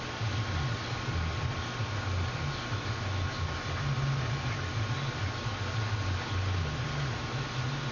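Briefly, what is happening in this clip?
Loud, uneven low rumble with a steady hum above it, like a running motor.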